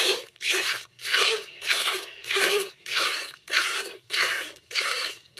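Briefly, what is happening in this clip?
Squirts of milk from a hand-milked water buffalo's teat hitting a metal bucket, each squeeze a short hissing spurt. A few scattered squirts come first.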